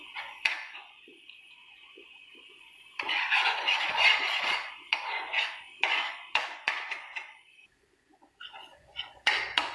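A spoon stirring foaming sugar syrup in a small non-stick frying pan, scraping and clinking against the pan. The stirring is lighter at first and gets louder and busier from about three seconds in, with a few sharp clinks. After a short pause near the end it scrapes again and gives one loud clink.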